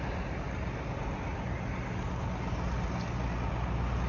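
Steady low rumble of idling buses and trucks under an even outdoor hiss, with no single event standing out.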